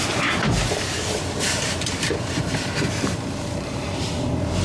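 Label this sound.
car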